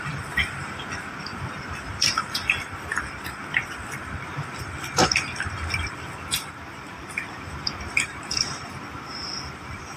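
A person chewing a mouthful of rice, fried fish and tomato close to the microphone: faint, wet, squishy mouth sounds with scattered sharp clicks, the loudest about halfway through.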